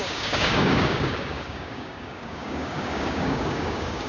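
A thunder rumble swells about a second in and dies away, over the steady hiss of heavy rain.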